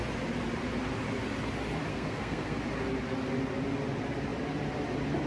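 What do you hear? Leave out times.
Steady engine hum and road-traffic noise from vehicles waiting at and passing near the closed level crossing.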